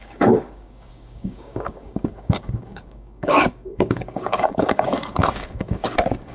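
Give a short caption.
A trading-card pack's foil wrapper being torn open and crumpled, with scattered clicks and rustles of the cards and packs being handled.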